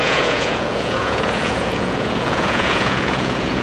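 Helicopter flying overhead, its engine and rotor running loud and steady.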